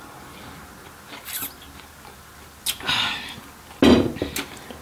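A few small clicks and a short rustle, then a sharp knock about four seconds in, followed by a couple of lighter clicks.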